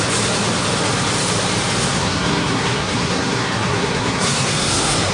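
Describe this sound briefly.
Steady background hiss over a low hum.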